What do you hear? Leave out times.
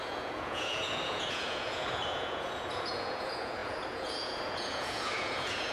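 A basketball game on a hardwood gym floor: sneakers squeak again and again as players run and cut, and the ball bounces on the boards, all in a large gymnasium.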